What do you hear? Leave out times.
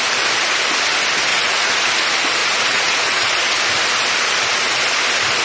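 Steady rain falling on forest leaves, an even hiss without breaks or pauses.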